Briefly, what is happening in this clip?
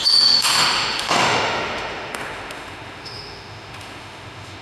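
Table tennis rallies: the plastic ball clicking back and forth off the rackets and the table in quick exchanges, echoing in a large hall, with short high squeaks between the hits.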